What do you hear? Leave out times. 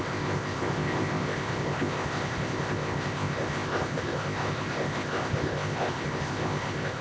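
Washing machine running.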